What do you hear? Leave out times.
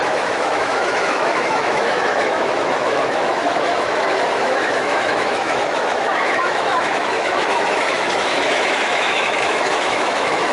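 Battery-powered Plarail toy trains running along plastic track with a steady clatter, over the chatter of children and other voices.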